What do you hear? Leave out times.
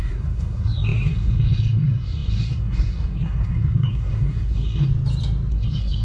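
Wild backyard birds calling: a couple of down-slurred whistles early.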